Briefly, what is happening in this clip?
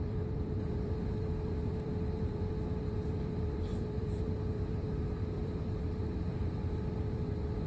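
Airbus A320ceo cabin noise: a steady deep rumble of the engines and rushing air, with a constant mid-pitched hum over it.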